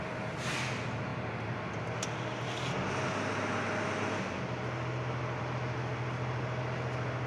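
An engine running steadily, an even low hum whose pitch shifts slightly about four and a half seconds in, with a brief hiss about half a second in.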